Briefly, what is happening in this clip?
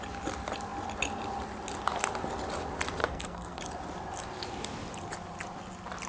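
A person chewing and biting into food, with scattered faint crunches and small mouth clicks.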